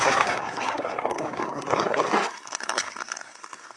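A plunge into the pool at the foot of a waterfall: a sudden loud splash, then about two and a half seconds of churning, bubbling water heard from under the surface, fading into dripping and the rush of the falls near the end as it comes back up.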